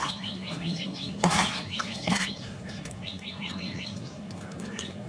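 A small bird chirping in quick runs of short, falling notes, over a steady low hum, with a couple of light knocks.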